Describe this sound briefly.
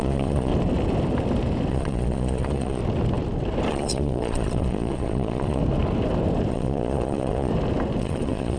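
Mountain bike rolling fast downhill on a dirt and gravel road: tyres crunching over the gravel and the bike rattling, with wind rushing over the camera microphone.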